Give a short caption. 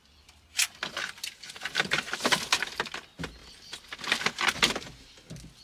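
Plastic wiring-harness connectors and cables being unplugged and pulled out from behind a car's dashboard.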